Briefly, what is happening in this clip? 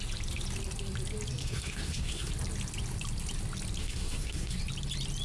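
Water spraying steadily into an aviary and pattering onto the ground and plants, while European goldfinches twitter and chirp.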